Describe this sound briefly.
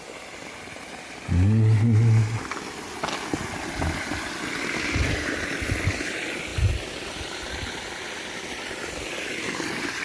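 Water gushing from a pump's discharge hose as a well is pumped out, a steady rush of spray. After a cut, a steady low motor hum with a few sharp knocks, heard down a concrete well shaft.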